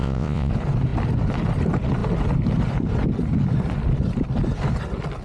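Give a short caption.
Wind buffeting the camera microphone over the rolling rumble of a Polygon Siskiu mountain bike riding across rocky desert ground, with frequent irregular knocks and rattles as the tyres hit loose stones.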